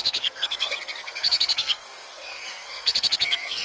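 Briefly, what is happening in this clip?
A flock of wandering whistling ducks (belibis kembang) calling: many overlapping high whistles that rise and fall, mixed with quick chattering runs of short notes. The recording is played as a hunting lure call to draw the ducks in.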